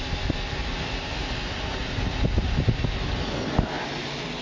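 Steady rushing hiss of air from a vacuum cleaner and blower pumping down a large aluminum tank, heard from inside the tank, with a few light knocks. About four seconds in there is a sharper knock and the low rumble drops away.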